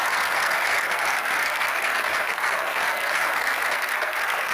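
Loud, steady applause from a crowd.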